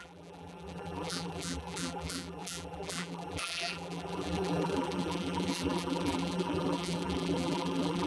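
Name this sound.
hammer on anvil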